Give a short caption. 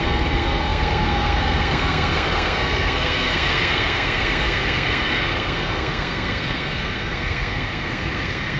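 Boeing 777 twin-jet airliner taxiing past with its engines at low taxi power.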